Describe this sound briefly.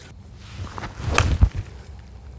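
A golf wedge striking the ball on an approach shot of about 86 yards.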